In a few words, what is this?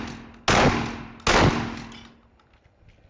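shotgun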